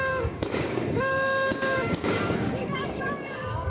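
Fireworks going off overhead in sharp bangs, over the voices of a large outdoor crowd. A steady high note is held twice, about a second each time: once just at the start and again about a second in.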